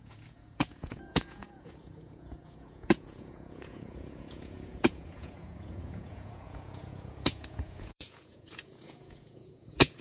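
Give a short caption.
Hoe blade chopping into dry, clumpy earth.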